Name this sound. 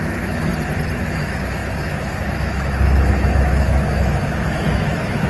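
rumble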